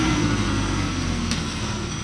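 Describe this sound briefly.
Diesel engine of a loaded log truck running as it creeps down a steep, muddy slope, its note rising and falling and growing louder as the truck comes closer.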